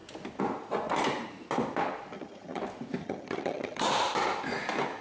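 Sharp clicks and taps of a door-panel pry tool working under the plastic door panel of a 2001 Corvette C5 to release its retaining pins, with a louder, longer noise about four seconds in.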